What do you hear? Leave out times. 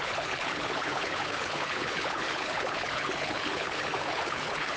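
Small mountain stream running over stepped rocks and little cascades: a steady rush of babbling, splashing water.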